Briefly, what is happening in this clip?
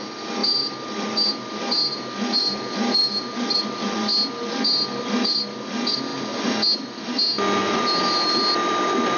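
ShopBot Desktop CNC router spindle with a quarter-inch spiral upcut bit cutting a walnut board, with a shop vacuum running for dust extraction.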